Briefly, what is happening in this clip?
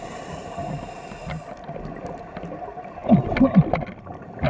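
Scuba regulator breathing heard underwater.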